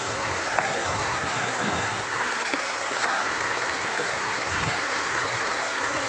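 Water sloshing and swishing as someone wades through standing floodwater, with a steady rushing hiss and a few heavier low sloshes every few seconds.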